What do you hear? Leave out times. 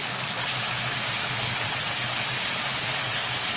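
Small mountain waterfall splashing over rocks.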